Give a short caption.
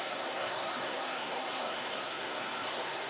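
Steady rushing drone of a Wood-Mizer LT50 band sawmill cutting a log under load, with its dust collection blower running.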